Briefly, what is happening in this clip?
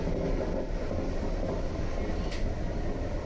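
Shonan Monorail Series 5000 suspended monorail car running along the line, heard from inside the cabin: a steady, loud rumble with scattered light clicks and knocks.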